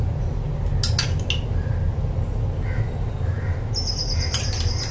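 A spatula stirring thick mango halwa in a pan, knocking against the pan in two short clusters of clicks, about a second in and again near the end, over a low steady hum. A high steady whistle-like tone is held for about a second and a half near the end.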